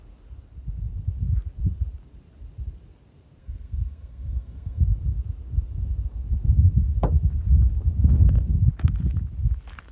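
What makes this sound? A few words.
wind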